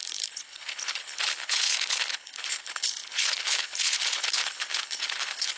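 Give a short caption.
Nylon tent fabric rustling and crinkling in irregular bursts as it is spread out and pulled into place.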